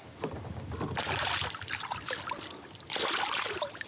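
Hooked northern pike thrashing at the surface beside a kayak as it is brought to the net, splashing in sudden bursts: one about half a second in, another around two and a half seconds in, and a louder, longer spell of splashing near the end.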